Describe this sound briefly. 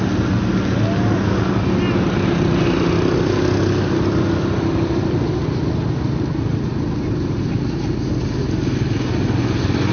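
Steady engine noise of motor traffic, motorcycles among it, passing close by on a wet bridge.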